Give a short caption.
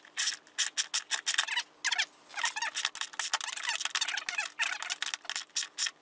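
Hand ratchet clicking in quick runs with short pauses as the screws holding a caster plate are tightened into the plywood crate bottom.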